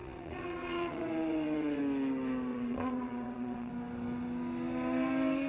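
A 600cc superstock race motorcycle's engine passing close. Its high, stacked engine note falls as the bike slows into a corner, holds low, then climbs again as it drives out. There is a brief click about halfway.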